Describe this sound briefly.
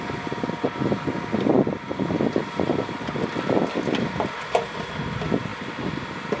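Heavy earthmoving machinery at work: a diesel engine running.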